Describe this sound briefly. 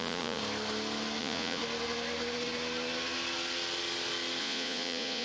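Dodge Ram pickup's Cummins turbodiesel straining at high revs under full load while pulling a weight sled. Its pitch climbs a little, holds steady for most of the pull.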